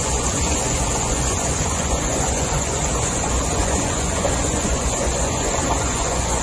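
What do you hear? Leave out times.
Steady background hiss with a constant high-pitched whine.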